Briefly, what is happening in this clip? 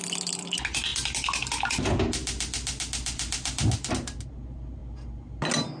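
An egg cracked into a glass jug and beaten fast with chopsticks, a rapid even clinking against the glass.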